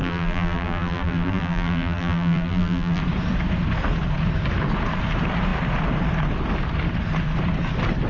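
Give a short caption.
Mountain bike ridden fast over rough trail: steady wind buffeting on the microphone with a low rumble, and a constant rattle of small knocks from the bike.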